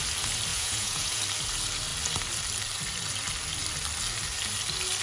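Raw chicken pieces frying in hot oil in a non-stick frying pan: a steady sizzle with scattered small crackles.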